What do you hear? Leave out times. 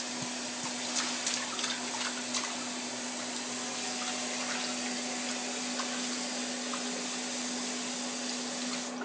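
A baby's hand splashing and slapping water in a ceramic dog water bowl.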